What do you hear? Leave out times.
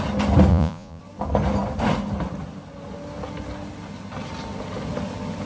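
Small electric gear motors of a wired remote-control toy excavator whirring through plastic gearing as the arm and bucket move.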